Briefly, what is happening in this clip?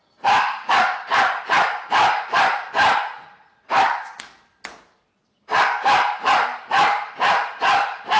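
Toy poodle barking angrily.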